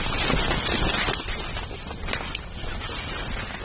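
Dry corn stalks and leaves rustling and crackling as a person pushes through them on foot, with one sharp crackle a little past two seconds in.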